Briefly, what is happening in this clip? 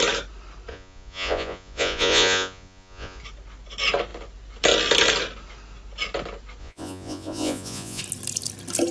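Steel pet bowls clattering and scraping on a wooden floor in a string of short, irregular bursts.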